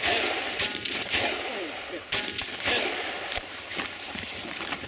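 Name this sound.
rifle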